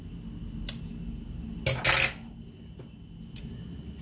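Scissors cutting through a paper sticker sheet: a faint click about a second in, then one short, loud papery snip about two seconds in.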